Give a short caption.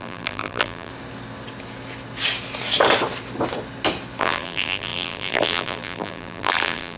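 Sheets of drawing paper rustling and snapping as they are handled and turned over one by one from a hand-held stack. There are a few faint ticks first.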